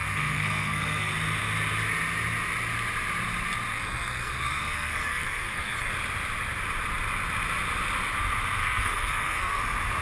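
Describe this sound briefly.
Steady rush of wind on the microphone and road rumble from a bicycle riding along a city street.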